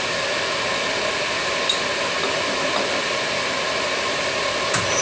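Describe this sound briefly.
Small milling machine's spindle running with a steady mechanical whine.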